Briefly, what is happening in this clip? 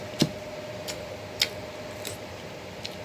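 Eating sounds of a rice-and-curry meal taken by hand from a steel plate: chewing with a few sharp clicks and smacks scattered through, over a steady low hum.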